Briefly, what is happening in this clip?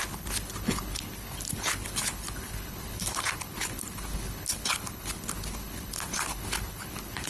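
Hands squishing, stretching and pulling apart slime, making irregular sticky crackles, pops and tearing sounds.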